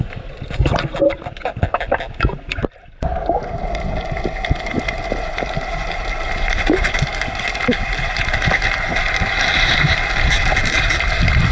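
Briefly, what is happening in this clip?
Underwater sound picked up by a diver's camera: a muffled watery rumble with many scattered clicks and knocks.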